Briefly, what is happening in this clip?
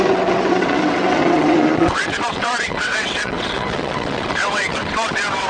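Several 600cc micro sprint car engines running at low speed around the dirt oval, their revs rising and falling.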